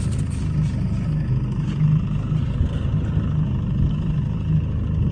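Boat engine running steadily, a constant low drone.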